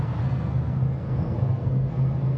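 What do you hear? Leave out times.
Diesel locomotives of a heavy Canadian Pacific grain train working hard up a mountain grade, a loud steady low thrumming.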